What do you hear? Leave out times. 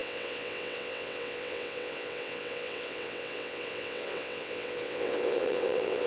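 Vacuum cleaner used as the air blower of a homemade gas forge, running steadily with a high whine over the rush of the gas burner.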